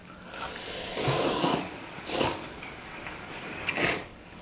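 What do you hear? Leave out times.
Tableware clinking at a meal of ramen: metal chopsticks and tongs tapping against ceramic bowls and a pot in many small, irregular clicks, with a few louder stretches of eating noise.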